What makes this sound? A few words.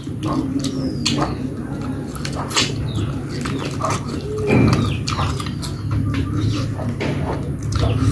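chick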